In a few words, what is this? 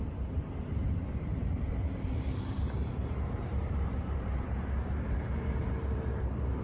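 ambient rumble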